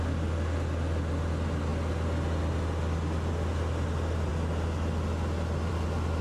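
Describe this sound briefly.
Steady drone of a Robin DR400's four-cylinder piston engine and propeller, heard inside the cabin in flight.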